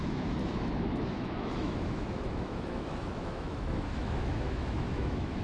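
Steady rush of surf on a beach mixed with wind blowing on the microphone, heaviest in the low rumble and without any clear pitched sound.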